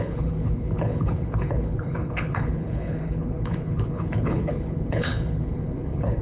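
Scattered light clicks and taps, about six over seven seconds, as a plastic oil bottle is handled against the opened metal mechanism of an overlock sewing machine while its moving parts are oiled.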